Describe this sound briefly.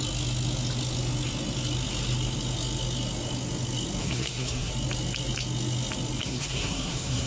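Small ultrasonic cleaning tank running with a steady low hum.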